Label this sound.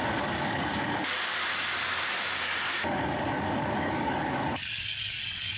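jet aircraft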